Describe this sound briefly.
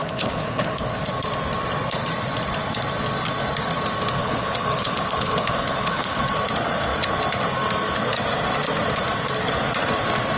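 A small electric ride-on go-kart's motor whines steadily at one pitch.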